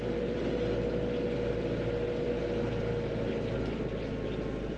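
Arbos 3055 tractor's engine running steadily under load while pulling a disc harrow, heard from inside the cab, with a steady whine over the low engine rumble.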